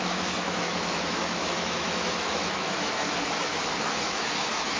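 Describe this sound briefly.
M4A3 Sherman tank's Ford GAA V8 engine running steadily while the tank drives slowly on its tracks, a loud, even mechanical noise.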